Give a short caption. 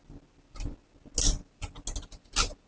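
Scattered short clicks and scrapes of wire-stemmed foam roses being handled and pushed into a bouquet.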